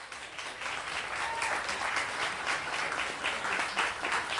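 Audience applauding, many hands clapping continuously.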